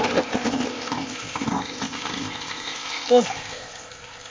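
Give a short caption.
1939 Bolding automatic urinal cistern (made by T. Ventom & Son) flushing itself through its siphon.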